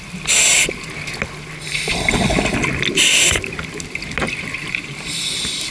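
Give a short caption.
Scuba breathing heard underwater through a regulator.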